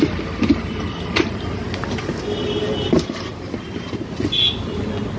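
Steady low rumble of background road traffic, with a few sharp knocks and taps as a plastic motorcycle helmet is handled and turned over.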